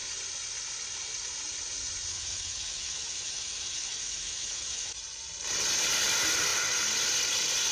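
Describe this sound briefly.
Water gushing from the delivery pipe of a newly installed 1 HP Texmo submersible borewell pump, a steady rushing hiss.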